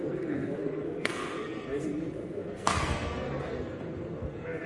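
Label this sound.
badminton racket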